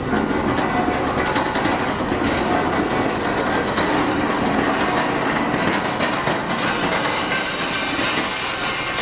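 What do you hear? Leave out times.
A tow vehicle pulls an empty flatbed trailer out from under a load held up on a forklift.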